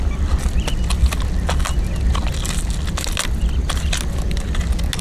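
Mud crab shells cracking and snapping as they are broken apart by hand: irregular sharp clicks and crunches as the top shell comes off and the body is split, over a steady low rumble.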